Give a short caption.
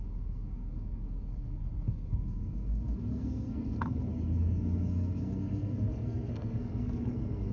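Steady road and engine rumble of a pickup towing a car-hauler trailer, heard from inside the cab.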